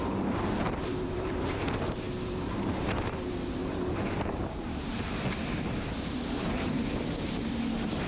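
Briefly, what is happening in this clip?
Strong wind buffeting the microphone while a bass boat's hull slaps repeatedly through choppy waves, with its 250 hp Mercury ProXS outboard running underneath.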